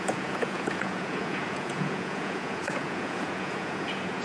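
Scattered clicks of a computer mouse and keyboard while a command is copied and pasted: several faint clicks in the first two seconds, a sharper one nearly three seconds in, and the loudest click near the end.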